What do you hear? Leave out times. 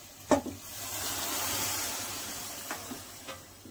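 Pressure-cooked vegetables sizzling in a hot kadai as they are stirred into the masala with a metal spoon.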